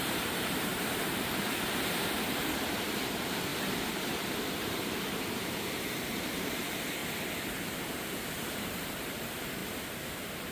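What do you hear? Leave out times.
A muddy creek in flood, rushing and churning in whitewater under a bridge: a steady, loud water noise.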